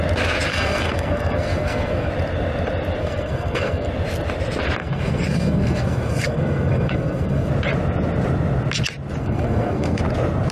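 Train rolling past: a steady rumble with sharp, irregular clicks and scrapes from the wheels on the rails. The loudest crack comes about eight and a half seconds in, then the sound drops.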